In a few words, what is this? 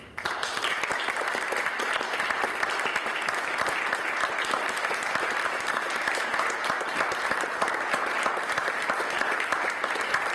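applause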